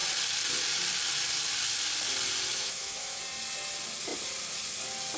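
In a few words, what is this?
frying food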